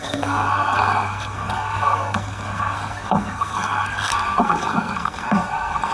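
Footsteps and a mountain bike being walked over dry leaves and dirt: crunching, scraping steps with a few sharp knocks, the loudest about three seconds in.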